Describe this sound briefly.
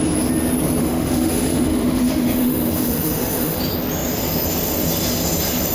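Passenger train running along the line, heard from inside the carriage: a steady low rumble of wheels on rail.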